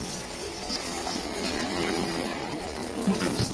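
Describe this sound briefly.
A hand raking and scooping through a bed of broken seashells, giving a continuous crunching and clinking of shell on shell.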